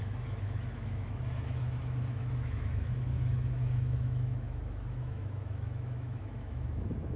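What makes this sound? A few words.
diesel locomotive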